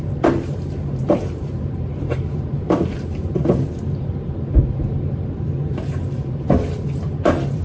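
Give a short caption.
A small spice bottle being shaken and tapped over raw steak to sprinkle seasoning.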